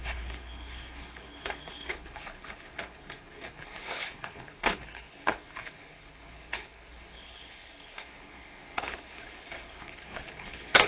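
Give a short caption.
Irregular clicks and taps of a small screwdriver turning screws back into the plastic bottom panel of a Dell Inspiron 15R laptop, with knocks from the laptop being handled.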